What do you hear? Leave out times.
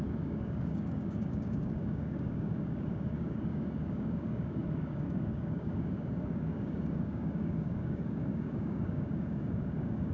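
Steady cabin roar of a Boeing 737-800 in flight: engine and airflow noise heard from inside the cabin, a low, even rumble that does not change.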